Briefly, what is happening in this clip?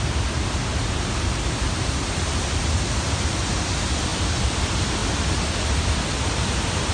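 Waterfall in heavy flow.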